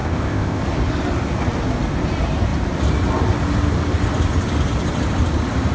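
Steady low rumble of background noise in an airport terminal hall.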